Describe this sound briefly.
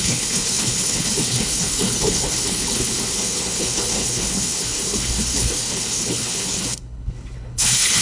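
Airbrush spraying pink paint onto sneaker leather.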